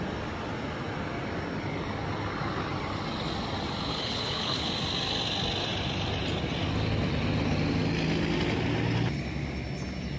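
A large motor vehicle's engine grows louder over a steady background of traffic noise, then cuts off suddenly near the end.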